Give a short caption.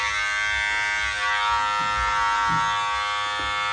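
Wahl Senior hair clipper running with a steady buzz as it trims beard hair.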